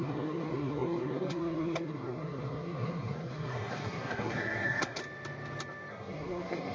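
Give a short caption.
John Deere 8530 tractor's six-cylinder diesel running under load, heard from inside the cab, with a steady whine over the engine note.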